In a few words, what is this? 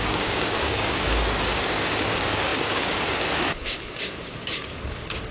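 rain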